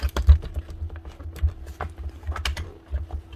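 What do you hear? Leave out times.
Irregular small clicks, taps and knocks of screws being taken out of a Bosch 18 V SDS drill's plastic housing as it is handled and dismantled, with a faint steady hum underneath.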